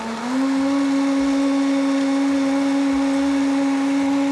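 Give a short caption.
Sencor countertop blender starting up on its soup program.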